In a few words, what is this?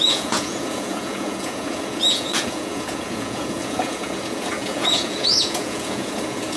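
bird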